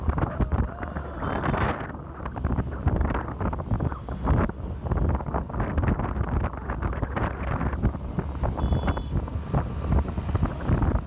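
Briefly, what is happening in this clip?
Wind buffeting the microphone over steady engine and road noise from a ride through city traffic.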